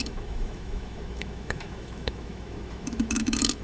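Close-miked ASMR handling sounds: a short burst of rustling right at the start and another just after three seconds in, with a few soft clicks between them.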